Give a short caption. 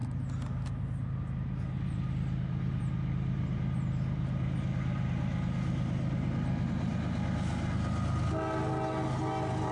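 CSX diesel locomotives at the head of an empty autorack freight train approaching, their engine rumble growing steadily louder.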